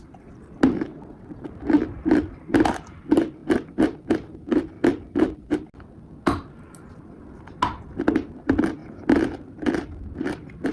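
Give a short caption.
Biting and chewing a hard block of dry eating chalk.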